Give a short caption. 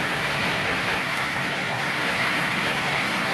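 Hailstorm at its peak: dense hail and heavy rain falling on the ground, cars and trees, making a loud, steady hiss.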